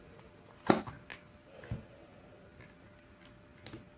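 A tarot deck being handled: cards drawn from the deck and one laid down on the cloth-covered table. There is a sharp card click about a second in, then a few faint ticks and a soft thump.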